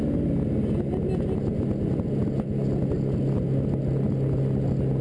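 Mitsubishi rally car engine running loud inside the bare, roll-caged cabin, with road rumble and fine ticking under it. A little over halfway through, the engine settles into a steady, unchanging note.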